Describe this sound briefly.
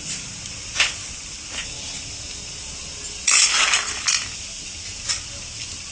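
Almonds and cashews frying in hot oil in a black kadhai.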